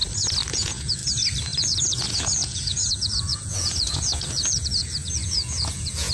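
Chicks peeping without pause: many high-pitched, quick, falling chirps, several a second, with a few faint clicks of handling under them.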